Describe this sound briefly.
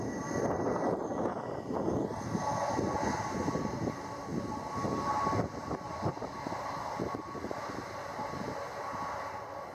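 Jet noise from a Boeing 747-400's four turbofan engines on the landing roll just after touchdown: a loud, continuous rumble with a steady whine, swelling and fading unevenly.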